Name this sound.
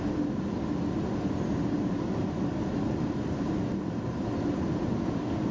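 machine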